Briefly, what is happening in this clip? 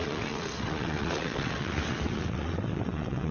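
Wind rushing over the microphone with the running noise of the vehicle carrying it as it travels along the road.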